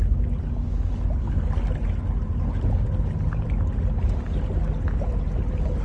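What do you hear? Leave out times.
Wind buffeting the microphone over the steady rush of a shallow creek flowing past.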